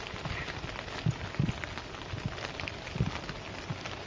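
Steady rain hiss with a few short, dull low thumps.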